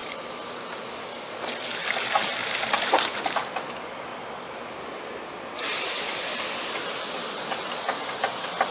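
Garden hose spraying water in a steady hiss, with splashing as a German Shepherd puppy bites at the stream, busiest about two to four seconds in. The hiss drops away for a couple of seconds and comes back suddenly about six seconds in.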